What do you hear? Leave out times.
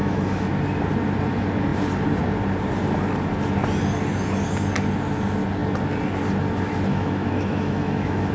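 Steady road-traffic noise with a low, droning engine hum.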